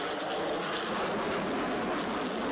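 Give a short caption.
F-35A Lightning II's single F135 turbofan roaring as the jet makes a low pass overhead.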